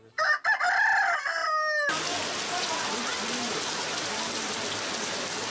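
A rooster crows once, a loud call of about a second and a half that drops in pitch at the end. It is cut off abruptly about two seconds in by steady heavy rain falling on corrugated metal roofing and dripping from the eaves.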